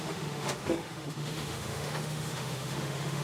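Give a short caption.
The 18 hp engine of a custom mini fire truck running at a steady pitch while it drives.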